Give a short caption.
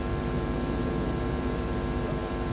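Steady electrical mains hum and buzz, several fixed tones held unchanging over a constant hiss, from the hall's sound or recording system.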